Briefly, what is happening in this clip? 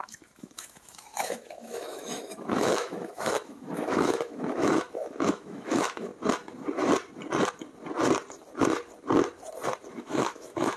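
Close-up crunching of shaved and crushed ice being bitten and chewed.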